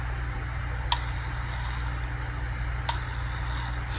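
Two faint clicks about two seconds apart, each followed by a brief high jingling rattle lasting about a second, as a small hand-held object is shaken, over a low steady hum.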